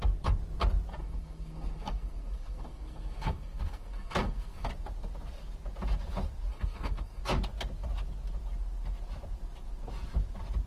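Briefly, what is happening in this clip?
Hands working on wiring and parts under a stripped car dashboard: irregular clicks, knocks and rattles of plastic and metal.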